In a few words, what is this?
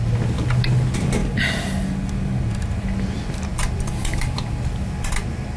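clicks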